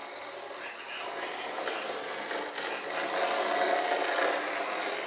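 Continuous scraping and rubbing as hands and a small hand tool work along the edge of a fiberglass mold.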